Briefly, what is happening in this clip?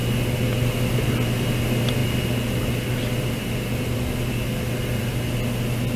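Steady hum of running computer fans, a low drone with a faint high whine above it.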